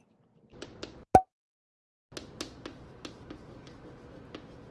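Chalk tapping and scraping on a blackboard as equations are written: a run of short, sharp taps every few tenths of a second. Before it, about a second in, comes one loud sharp click.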